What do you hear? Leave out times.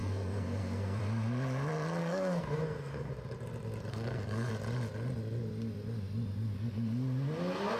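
Porsche GT3 Cup race car's flat-six engine revving up and down.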